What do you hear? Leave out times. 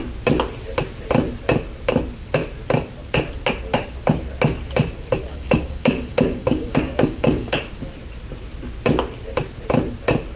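Small hatchet chopping into a red sumac spoon blank held upright on a wooden block, roughing out the shape.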